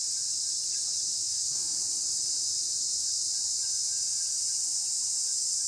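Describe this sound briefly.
Steady, high-pitched insect chorus that runs without a break.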